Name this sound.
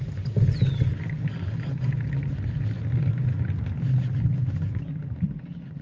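electric unicycle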